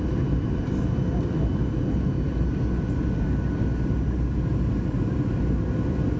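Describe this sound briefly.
Steady cabin noise inside a Boeing 737-800 on its approach: the rush of its CFM56-7B jet engines and the airflow, with a few faint steady whining tones over it.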